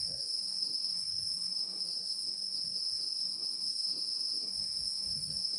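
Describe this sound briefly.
A steady, high-pitched insect drone that holds without a break, with a few faint short chirps now and then.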